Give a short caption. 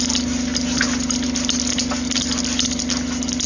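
An engine running steadily at a constant pitch, with scattered light clicks and clinks over it.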